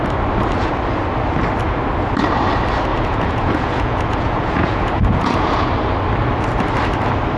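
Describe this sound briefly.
Tennis balls struck by a racket during a hitting drill.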